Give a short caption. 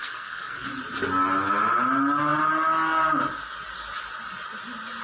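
A cow mooing.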